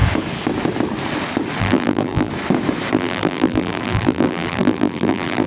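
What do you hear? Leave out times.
Fireworks display: aerial shells bursting with sharp bangs and crackling.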